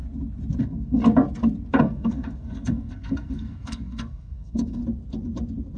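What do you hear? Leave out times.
Irregular clicks and light knocks of a safe's keypad housing being handled and worked loose, its side screws slackened, over a steady low hum.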